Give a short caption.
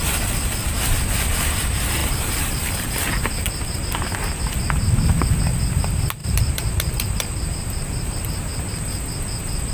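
Night insects chirring without pause, a steady high whine over a fast pulsing trill. A few sharp clicks and taps come in short clusters as eggs are cracked with a knife into a split bamboo tube.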